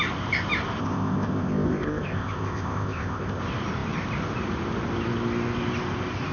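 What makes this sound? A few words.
bird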